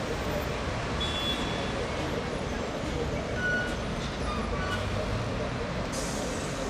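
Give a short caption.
Steady city street traffic noise, with a few faint, short high-pitched tones scattered through it.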